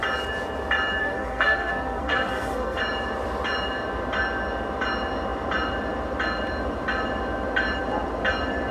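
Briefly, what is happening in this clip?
Two GE diesel freight locomotives, led by CP ES44AC 8951 with an AC4400CW behind it, hauling a grain train toward the listener. The engines give a steady drone that grows louder as they approach, over a regular clicking of wheels passing over rail joints.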